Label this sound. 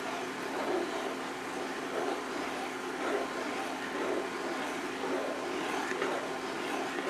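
stirring spoon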